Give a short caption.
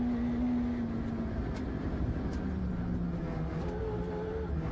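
Engine of a rear-wheel-drive Peugeot 306 rally car heard from inside the cabin on a gravel road.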